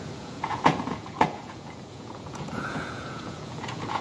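Sharp clicks and knocks of a Simplex horn strobe being handled and fitted against its ceiling mounting plate. Two loud clicks come about a second in, and a few lighter ones come near the end.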